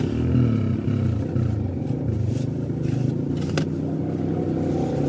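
Small motorcycle engine idling steadily, with one sharp crackle of a plastic bag being handled a little before the four-second mark.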